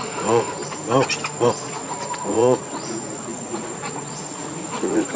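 A steady high-pitched insect drone, over which the young macaques give short squeaky cries, several in the first three seconds and again near the end.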